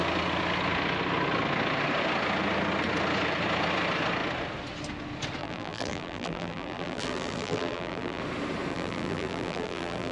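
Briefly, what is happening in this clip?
John Deere 6430 tractor's diesel engine running steadily.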